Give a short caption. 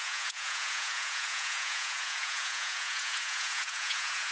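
Steady rushing of a river flowing over stones, an even hiss.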